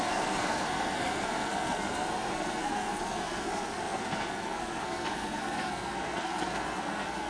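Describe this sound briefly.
BR Class 45 'Peak' diesel locomotive's Sulzer engine running under power as it hauls a train of coaches away, its drone slowly fading as it recedes.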